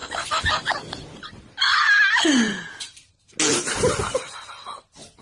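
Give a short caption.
A person laughing in several breathy bursts, broken by short pauses.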